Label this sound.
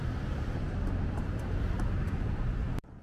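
traffic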